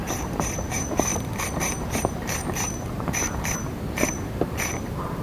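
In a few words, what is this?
fishing reel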